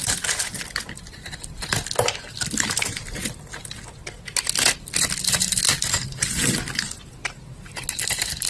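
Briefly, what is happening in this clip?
A metal blade cutting and scraping through bars of dry soap, with small soap cubes crunching and crumbling off. The crisp strokes come in irregular runs.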